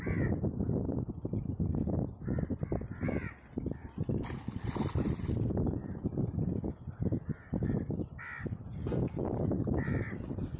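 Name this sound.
bird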